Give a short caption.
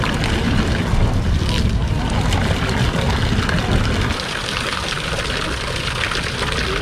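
Steady stream of water falling from a hose spray into a plastic stock tank full of water, pattering and splashing on the surface.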